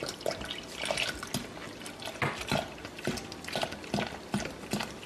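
Carbonated soda (Sprite) pouring from a plastic bottle into a plastic pitcher of strawberry lemonade, glugging in short pulses every third to half second over a fizzing splash as the pitcher fills.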